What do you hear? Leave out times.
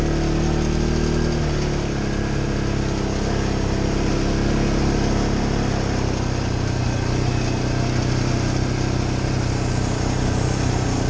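An ATV engine running while the quad is ridden along a dirt trail.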